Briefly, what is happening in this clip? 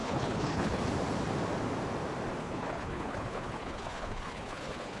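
Surf breaking and washing up a sandy beach.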